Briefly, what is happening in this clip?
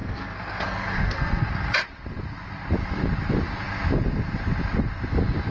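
Diesel engine of a Volvo timber lorry running under load, driving the hydraulics of its Loglift crane as it loads logs. A higher whine rises and falls in stretches as the crane works.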